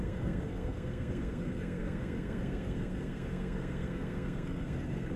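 Vintage two-stroke motorcycle engine running at a steady cruising speed while riding, heard with rushing air noise.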